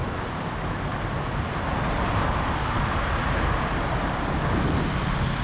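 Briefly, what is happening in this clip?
City street traffic noise: cars and motorbikes running through an intersection.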